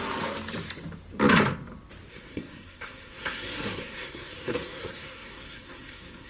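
Indoor door being opened and shut: one loud swing-and-knock about one and a half seconds in, then a few lighter knocks.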